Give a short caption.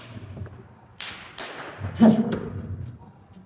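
A few short, sharp swishing sounds.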